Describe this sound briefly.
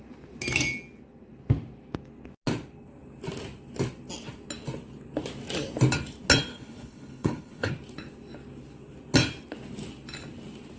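A spoon stirring thick pancake batter in a glass mixing bowl, knocking and scraping against the glass in irregular clinks. A few of the knocks leave a brief ring from the glass.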